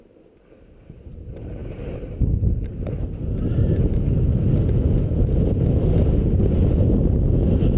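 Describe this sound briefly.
Wind rushing over a point-of-view camera's microphone during a downhill ski run, a low steady rumble mixed with the skis sliding on snow.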